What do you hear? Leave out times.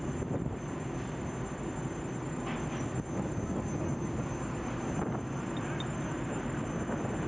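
Steady drone of an offshore gas production platform's deck machinery, with a thin constant high whine above it.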